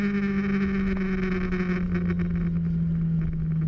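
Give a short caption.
Motorcycle engine running at a steady road speed, its pitch slowly rising and falling with the throttle.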